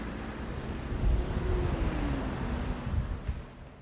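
A road vehicle passing by: a loud rushing noise with a low rumble swells up, holds, and fades away near the end, with a faint pitch that drops as it goes past.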